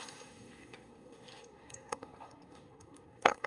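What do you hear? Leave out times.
Light clicks, knocks and jingles from a phone being handled while its holder moves about.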